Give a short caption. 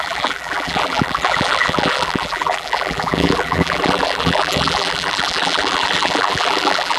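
Dogs wading and splashing through a shallow creek, with water trickling over rocks.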